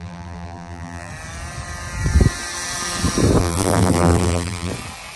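Propeller of a Titan Cobra VTOL fixed-wing drone flying past overhead, a thin whine whose pitch sweeps downward as it passes. Wind buffets the microphone, loudest around the middle.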